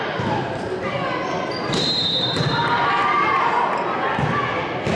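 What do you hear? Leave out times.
Volleyball rally in a gymnasium: the ball is struck several times amid players' calls and spectators' voices, all echoing in the hall. A few short, high squeaks come through.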